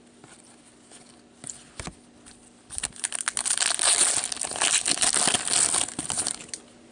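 Shiny foil wrapper of an Upper Deck Series 1 hockey card pack being torn open and crinkled by hand. A few light rustles come first, then loud crinkling from about three seconds in that lasts nearly four seconds.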